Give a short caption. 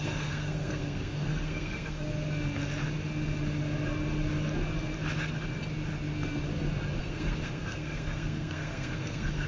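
Komatsu 350 excavator's diesel engine running steadily under working load, heard from inside the cab, with occasional short knocks and rattles as the operator swings and works the boom and bucket.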